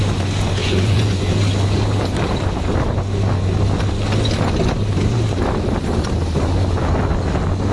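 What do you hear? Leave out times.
Off-road buggy engine running steadily under load as it drives over a rough track, with wind on the microphone and repeated knocks and rattles from the jolting vehicle.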